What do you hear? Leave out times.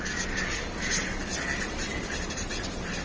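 Marker pen writing on paper: a run of faint, short scratching strokes.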